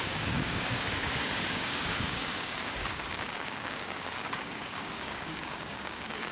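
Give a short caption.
Heavy rain falling steadily on a wet road.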